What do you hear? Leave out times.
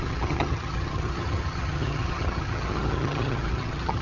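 Mercedes-Benz truck's diesel engine running at low speed, heard from inside the cab as the truck pulls slowly across a wooden plank bridge.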